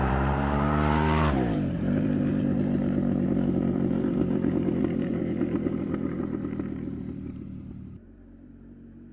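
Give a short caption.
Harley-Davidson Pan America's Revolution Max V-twin, breathing through a Toce slip-on race pipe with no muffler baffle box, passing at speed.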